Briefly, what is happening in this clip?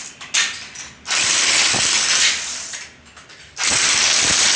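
Electric demolition hammer chipping a concrete wall, its chisel bit pounding rapidly in long runs. It stops and restarts several times.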